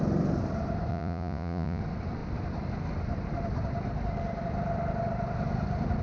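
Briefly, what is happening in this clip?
Indoor racing kart's engine running at speed, heard from onboard, with tyre and rushing noise.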